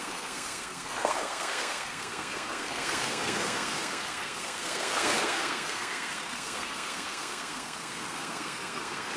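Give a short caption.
Ocean surf: waves washing in on a beach, a steady rush that swells into several louder surges and falls back.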